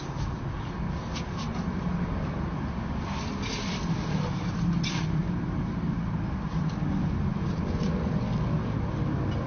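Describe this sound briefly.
Steady traffic rumble from the road with voices in the background, and occasional sharp clinks and knocks of stainless steel cups and utensils being handled.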